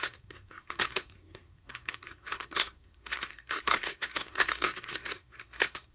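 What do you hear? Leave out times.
LEGO-brick 3x3 puzzle cube being turned fast in a speed solve: quick runs of plastic clicks and scraping as the layers turn, broken by short pauses.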